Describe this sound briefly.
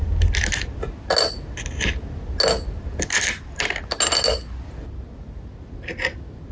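Small steel screws and washers of a metal engine model kit clinking against each other and against metal tweezers as they are picked out of a plastic parts case.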